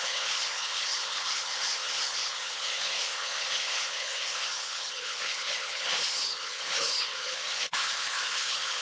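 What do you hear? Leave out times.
Electric angle grinder with a sanding disc running and sanding a wooden knife handle: a steady motor whine with gritty abrasive noise, its pitch dipping and recovering as the disc is pressed into the wood. The sound breaks off abruptly and resumes a few times.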